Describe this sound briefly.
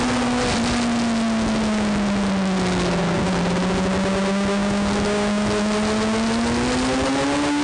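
Racing engine heard onboard at high revs, its pitch sliding down into the bends and climbing again on the exits several times, over steady wind and tyre rush.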